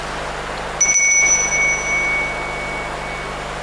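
Altar bell struck once, about a second in, with a quick double strike. Its clear high ring fades out over about two seconds.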